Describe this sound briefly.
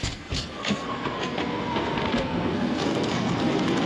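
A few knocks and clatter of camp cookware being handled during cleanup.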